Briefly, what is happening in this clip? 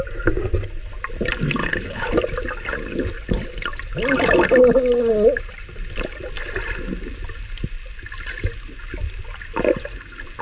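Underwater sound heard through a camera's waterproof case.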